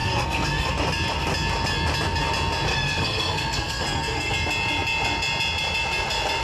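Dhol-tasha ensemble drumming: dense, rapid, continuous beating of big barrel dhol drums and high tasha drums, with steady metallic ringing above.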